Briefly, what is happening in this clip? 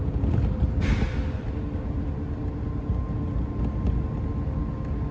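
Steady road and engine rumble heard from inside a moving vehicle.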